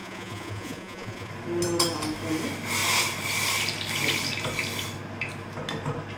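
A steel spoon stirring a thin sauce in a small steel bowl: wet swishing with light clinks of spoon on metal, loudest from about one and a half to five seconds in, over a low steady hum.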